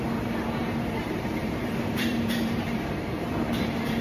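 Steady background din of a busy hawker centre: a constant hum with a low steady tone, and a few short clicks about halfway through.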